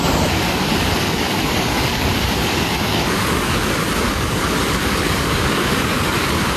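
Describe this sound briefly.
Snowmelt waterfall rushing steadily and loudly, an even hiss of falling water.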